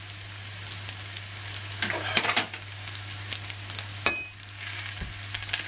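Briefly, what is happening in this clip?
Green spelt (Grünkern) patties sizzling and crackling in hot oil in a nonstick frying pan. A spatula scrapes the pan several times as it presses and shapes the patties.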